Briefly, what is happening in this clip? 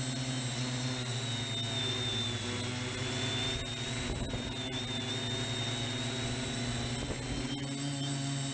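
Brushless electric motors and propellers of a TBS Discovery-type quadcopter, heard from its onboard camera: a steady, loud multi-tone hum whose pitch rises and falls a little with throttle, with a faint high whine above it.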